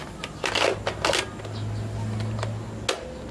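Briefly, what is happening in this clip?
Hard plastic clicks and clacks as the top-mounted magazine of a Classic Army P90 airsoft electric gun is fitted and latched into the receiver.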